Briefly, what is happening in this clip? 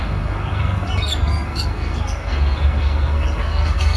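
Wild birds chirping and calling, short scattered calls throughout, over a steady low rumble of wind on the microphone.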